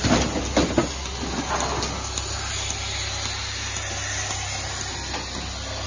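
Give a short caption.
Milking parlour machinery.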